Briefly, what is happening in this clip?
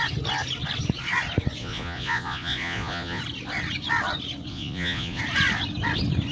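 A flock of birds chattering, with many short calls overlapping one another, and a few sharp clicks.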